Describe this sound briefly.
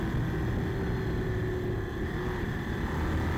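Motorcycle engine heard from an onboard camera, its pitch rising and falling as the rider accelerates and eases off through the bends, with wind rushing over the microphone.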